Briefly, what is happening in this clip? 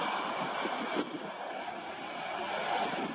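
Twin jet engines of an easyJet Airbus A320-family airliner running at high power as it rolls along the runway: a steady rushing noise with a thin high whine on top.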